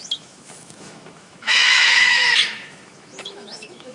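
Vulturine guineafowl calling: one harsh, rasping call of just under a second comes about one and a half seconds in. A few short, high chirps that drop quickly in pitch sound before and after it.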